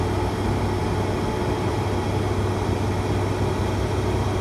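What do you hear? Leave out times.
ATR 72-600's twin turboprop engines and propellers droning steadily on approach, heard from inside the aircraft, with a strong low propeller hum.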